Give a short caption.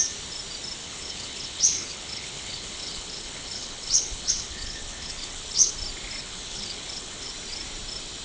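Insect chorus.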